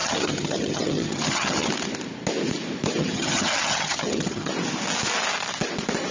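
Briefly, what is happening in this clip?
Fireworks going off nonstop: dense rapid pops and crackling.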